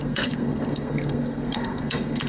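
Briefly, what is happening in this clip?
A spoon stirring thick white chicken chili in a slow cooker pot: wet squishing, with scattered sharp clicks of the spoon against the pot.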